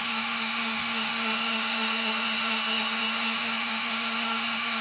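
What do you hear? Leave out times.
Small Harbor Freight rotary tool running a felt polishing wheel against a gold grill.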